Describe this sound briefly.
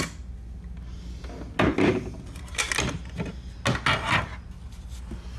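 Plastic clicks and clatter from a 2002 Ford E-350's overhead compass/thermometer console being handled and opened up.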